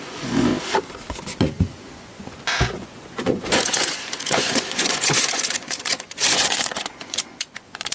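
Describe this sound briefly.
Plastic bags of model-kit runners and the cardboard kit box crinkling, rustling and scraping as they are handled, in irregular bursts with short pauses.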